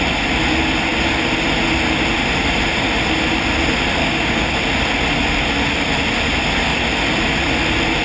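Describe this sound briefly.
Light aircraft's air-cooled engine and propeller droning steadily in cruise flight, with wind rushing over an outside-mounted microphone.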